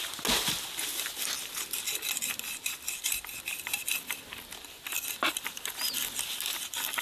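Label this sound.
chopping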